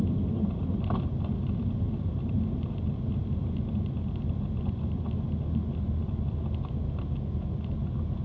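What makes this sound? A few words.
airplane engine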